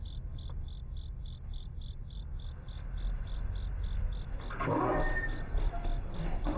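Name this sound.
cricket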